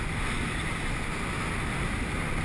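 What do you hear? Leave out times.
Wind rushing over a GoPro's microphone under a parasail in flight.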